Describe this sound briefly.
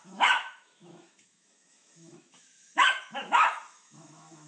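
Small dog barking at a toy train, about seven sharp barks in clusters of two or three, with quieter pauses between.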